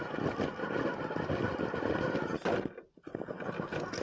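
Axial SCX10 PRO RC rock crawler's electric motor and geared drivetrain whining under load as it crawls over rocks, with its tires and chassis clicking and scraping on the stone. A single sharp, loud clack comes about two-thirds of the way in, followed by a brief gap.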